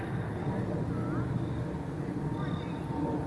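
Wind buffeting the microphone in a continuous low rumble, with a few distant voices calling out in short rise-and-fall shouts, and one sharp thump near the end.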